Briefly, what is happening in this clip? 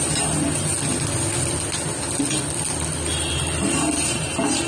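A utensil stirring athalakkai (small bitter gourds) frying in a pan: irregular knocks and scrapes against the pan over a faint steady sizzle.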